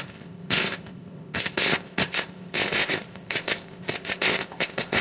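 A quick, uneven run of short scratchy crackles, some two dozen in all, with brief gaps between them.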